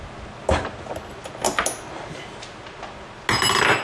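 Metal clicks and clinks of a T-handle wrench on the spark plug of an Echo PB-200 blower as the plug is taken out: a few sharp clicks in the first two seconds, then a louder, ringing rattle of metal near the end.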